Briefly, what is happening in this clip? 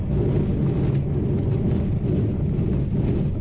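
Pipistrel Virus light aircraft's engine and propeller running steadily, heard inside the cockpit, as the plane rolls over a grass airfield with scattered light knocks from the ground roll.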